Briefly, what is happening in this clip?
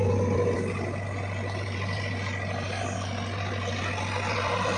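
JCB 3DX backhoe loader's four-cylinder diesel engine running with a steady low hum.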